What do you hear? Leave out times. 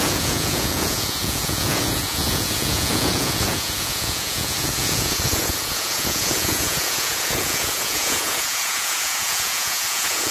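Steam whistle of a 1947 Baldwin 2-8-2 Mikado steam locomotive sounding one long blast of several notes together.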